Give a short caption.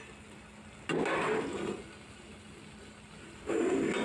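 A slotted spoon scraping and knocking against a non-stick pan as fried cabbage pakoras are lifted out of hot oil, over a faint steady sizzle. The pakoras are golden brown and done.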